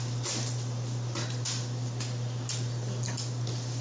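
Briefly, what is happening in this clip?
Small irregular clicks and smacks from eating off spoons, with spoons against teeth and mouths chewing, over a steady low hum.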